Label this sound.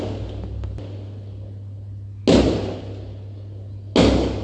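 impacts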